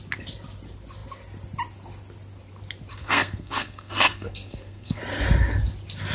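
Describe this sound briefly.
Jack Russell terrier puppy licking and chewing at cream from a can held to its mouth: scattered short, wet smacking sounds.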